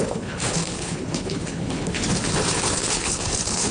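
Scattered light clicks and rustling in a quiet room.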